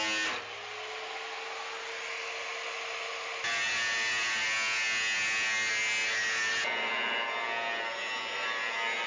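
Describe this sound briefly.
Electric angle grinder cutting into a steel barrel, its motor whine sagging and rising as the disc bites into the metal, in several stretches that change abruptly.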